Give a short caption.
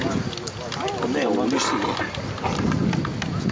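Indistinct chatter of several voices mixed together, with no clear words, over a steady outdoor murmur.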